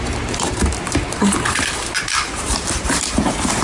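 Utility knife cutting through a corrugated cardboard box, with the cardboard and packing tape crackling and tearing in irregular clicks and scrapes as the flap is worked open.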